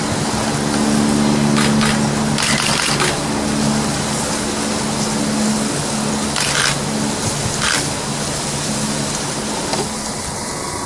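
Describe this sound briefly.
Camera handling noise: a few clusters of short sharp clicks and knocks over a steady outdoor background hiss.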